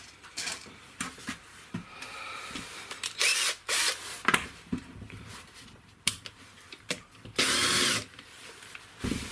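Cordless drill-driver run in short trigger bursts, the motor whine rising and falling: two quick bursts about three and a half seconds in and a longer one about seven and a half seconds in. Scattered clicks and knocks of handling on the workbench between them.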